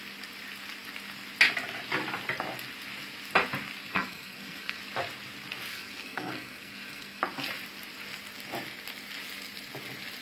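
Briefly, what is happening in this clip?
Thorn-tip shoots and eggs frying in a pan with a steady sizzle.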